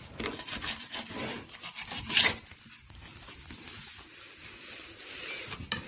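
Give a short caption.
A thin filleting knife cutting through a fresh trout on a plastic cutting board: crackly scraping and tearing as the blade works through skin and flesh. It comes in several runs with short pauses, and there are a few sharp knocks.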